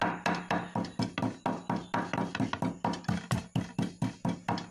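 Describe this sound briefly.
Wooden pestle pounding a wet turmeric paste in a mortar.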